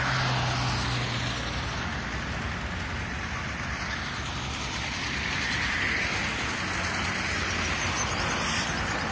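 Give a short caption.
Steady engine hum and road noise of a moving vehicle, heard from on board as it drives along, rising and falling gently with no sharp events.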